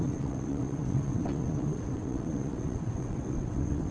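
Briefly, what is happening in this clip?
Insects droning steadily on one high note over a low outdoor rumble, with a few faint clicks as metal tongs set beef short ribs on the smoker's steel grate.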